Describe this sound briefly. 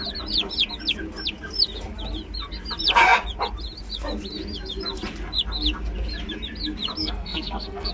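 Newly hatched chicks peeping continuously.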